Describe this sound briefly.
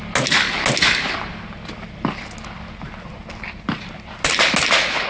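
Gunshots in quick strings from a competitor working through a 3-gun stage, opening with an AR-style rifle.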